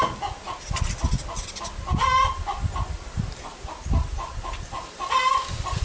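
Chickens clucking in a steady run of short notes, with three louder drawn-out calls about two seconds apart, over low rumbling thumps.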